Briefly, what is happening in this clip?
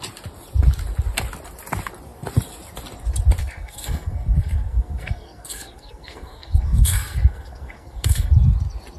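Hand trowel digging into soil.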